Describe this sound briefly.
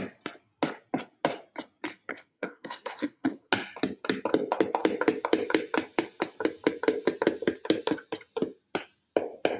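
A spatula scrapes and knocks against a plastic mixing bowl as thick batter is scooped out into a frying pan.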